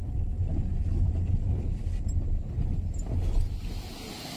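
Road and engine rumble inside a moving car's cabin, steady and low. Near the end it falls away to a quieter, even hiss.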